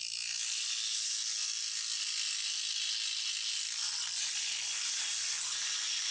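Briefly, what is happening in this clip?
Sandpaper rubbing back and forth on the small electric fan motor's metal shaft to smooth down a jagged spot: a scratchy hiss that rises and falls with the strokes, over a steady low hum.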